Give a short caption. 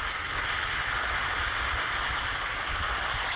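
Oscillating lawn sprinkler spraying water across a straw-mulched garden bed: a steady hiss of spray and droplets falling on the straw.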